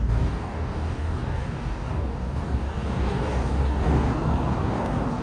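Outdoor street ambience: a steady low rumble of road traffic.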